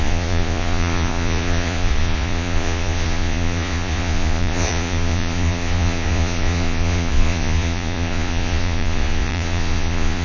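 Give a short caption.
Steady loud mechanical noise with a deep rumble, typical of heavy machinery or a vehicle running in a large shed.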